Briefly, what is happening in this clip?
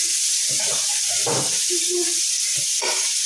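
Beef and salmon sizzling on the griddle plate of a raclette grill, a steady hiss, with forks clicking against the plate and dishes.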